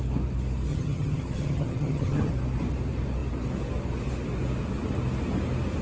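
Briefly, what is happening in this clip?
Sagano Romantic Train running along the track, heard from on board: a loud, steady low rumble with an even rushing noise over it.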